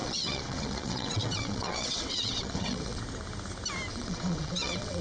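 Black-winged stilts giving repeated sharp, high alarm calls in quick irregular bursts while mobbing an openbill stork that has come near their nest.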